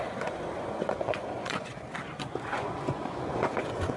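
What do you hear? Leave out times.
Skateboard wheels rolling over concrete with a steady grinding hum, broken by many sharp clacks of the board, its tail and trucks hitting the ground and ledges.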